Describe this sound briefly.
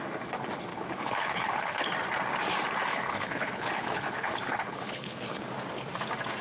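Ambience of a large hall.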